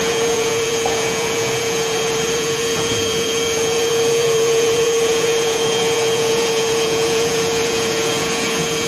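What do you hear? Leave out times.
Einhell TE-VC 18/10 Li cordless wet and dry vacuum cleaner switched on.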